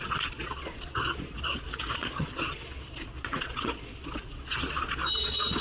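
American Pit Bull Terrier puppy growling in short, irregular snatches as it grips and tugs a rubber tyre strip swung around it during grip training.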